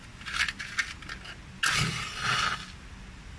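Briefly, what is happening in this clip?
Wooden match struck against a matchbox: a few short scrapes.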